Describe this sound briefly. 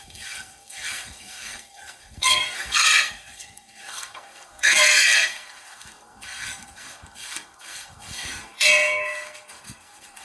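Metal ladle stirring and scraping vermicelli as it roasts in ghee in a brass uruli, with about five louder ringing clangs where the ladle knocks against the brass pot.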